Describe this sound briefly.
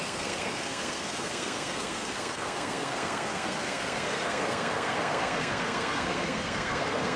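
F-35B Lightning II's F135 jet engine running at high power.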